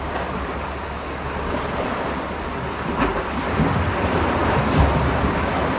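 Sea surf washing steadily, with wind buffeting the microphone and a couple of faint knocks about midway.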